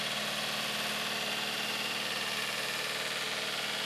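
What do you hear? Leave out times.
Mini crawler tractor's 954 cc two-cylinder diesel engine running steadily under load, driving a Zanon TML 115 flail mower that is cutting through weeds and brush.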